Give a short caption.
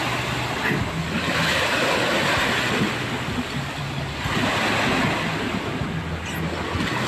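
Small waves breaking and washing up on a sandy shore.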